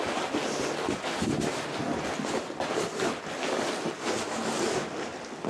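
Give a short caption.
Bubble wrap crinkling and rustling against a cardboard shipping box as a wrapped guitar is pulled out, with irregular crackles and small knocks.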